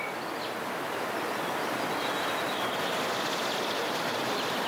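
Outdoor mountain ambience: a steady hiss that slowly grows louder, with a few short high bird chirps scattered through it.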